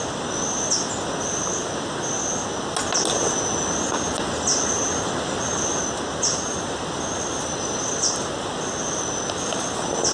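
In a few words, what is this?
insect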